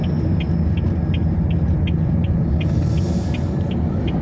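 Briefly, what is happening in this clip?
Car running along the road, heard from inside the cabin: a steady low rumble of engine and tyre noise.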